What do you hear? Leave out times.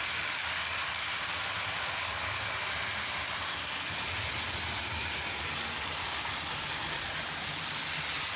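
Märklin 3015 H0 model SBB 'Crocodile' electric locomotive pulling a freight train on three-rail AC track: a steady mechanical whir of the motor, gears and running wheels.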